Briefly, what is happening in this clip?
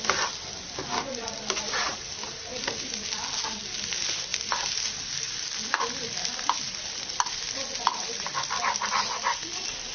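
Steel spatula stirring and scraping a thick potato mash around a frying pan, in irregular strokes and taps against the pan, over a steady sizzle of the mash frying.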